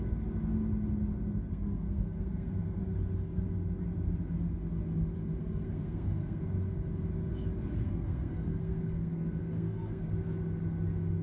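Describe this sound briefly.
Cabin noise of a Boeing 737-800 taxiing after landing: a steady, loud low rumble from its CFM56 engines at idle and the rolling airframe.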